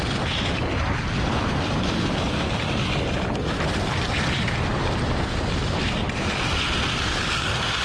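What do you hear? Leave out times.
Heavy wind rush buffeting an action camera's microphone during a fast ski descent.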